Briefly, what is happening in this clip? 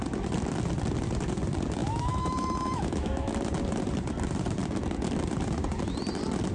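Fireworks finale barrage: a dense, unbroken rattle of shell bursts and crackling reports, fired too fast to separate.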